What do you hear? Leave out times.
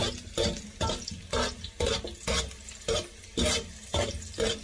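Chopped garlic frying gently in olive oil on low heat in an aluminium paella pan, a steady sizzle.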